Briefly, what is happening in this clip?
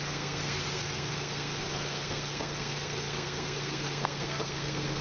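Tow boat's engine running steadily at a constant pitch, with rushing water and wind noise over it.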